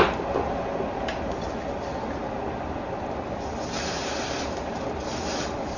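Freeze spray hissing from an aerosol can in two short bursts about three and a half and five seconds in, frosting the capacitors on an iPhone 6S logic board to find the shorted one on the backlight power line. A brief knock near the start.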